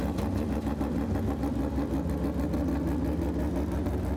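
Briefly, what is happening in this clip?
All-motor Honda drag car's four-cylinder engine running steadily, its pitch stepping up and down now and then. After a sudden cut it revs up and back down, with a loud hiss of spinning tyres during a burnout.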